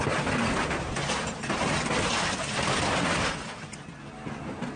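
Excavator grab claw crushing an old pickup truck: loud crunching and crackling of sheet metal and scrap for about three and a half seconds, then it eases off to the low hum of the excavator's engine as the claw lifts.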